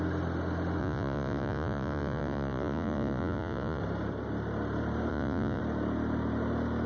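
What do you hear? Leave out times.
Polaris ATV engine running while riding along a dirt trail, its pitch rising and falling as the throttle and engine speed change.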